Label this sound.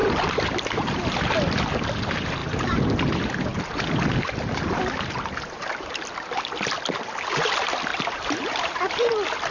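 water lapping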